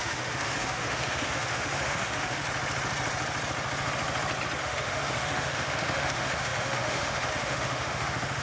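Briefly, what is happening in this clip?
Kentavr MB 1010DE-6 walk-behind tractor's single-cylinder diesel engine running steadily while pulling a vibrating potato digger through the soil.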